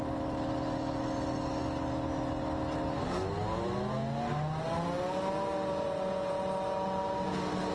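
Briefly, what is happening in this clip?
A John Deere self-propelled forage harvester at work chopping grass silage. It starts as an even, distant machine noise.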